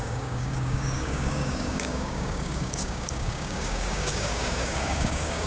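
Road traffic passing: a car's engine hum and tyre noise, steady and fairly low, with a few short sharp clicks about one and a half, two and a half and three and a half seconds in.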